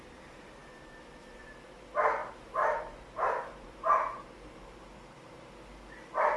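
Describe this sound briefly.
A dog barking.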